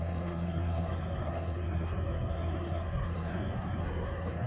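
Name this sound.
diesel engine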